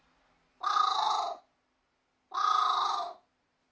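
A pet carrion crow gives two loud, harsh caws, each under a second long, after a quieter sound at the start. Its owner reads them as the crow complaining about the heat.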